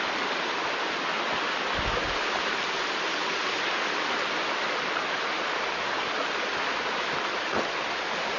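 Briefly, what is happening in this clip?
Water of the Wedenbach's tufa-stone cascade waterfall rushing steadily.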